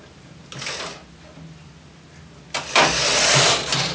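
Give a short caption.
Knitting machine carriage sliding along the metal needle bed.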